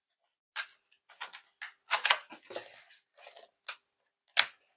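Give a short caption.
A cardboard packaging insert being handled and lifted out of its box: scattered knocks, scrapes and rustles of cardboard.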